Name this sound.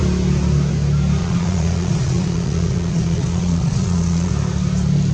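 motor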